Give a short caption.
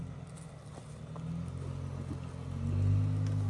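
Jeep Wrangler's engine revving up and down again and again as it crawls over a rough woodland trail.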